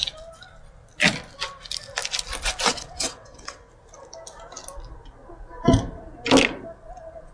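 Scattered light clicks and knocks, a quick run of them between about one and three seconds in, then two louder knocks about six seconds in.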